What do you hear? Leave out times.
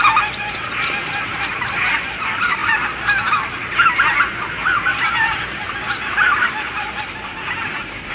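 A flock of wild geese calling.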